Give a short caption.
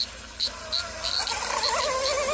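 Distant RC outrigger boat's brushless motor and prop whining thinly.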